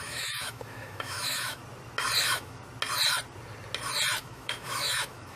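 Fiskars hatchet's steel edge stroked across a wetted DMT credit-card-sized diamond sharpening plate: a raspy scrape about once a second, six strokes in all. This is the edge being given a secondary bevel at a raised angle, to keep the factory edge from rolling.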